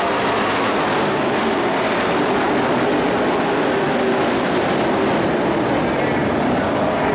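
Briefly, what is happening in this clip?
A field of dirt-track race trucks running together at racing speed: a steady, dense engine drone whose pitch wanders slightly.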